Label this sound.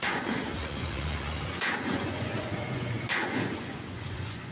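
sledgehammer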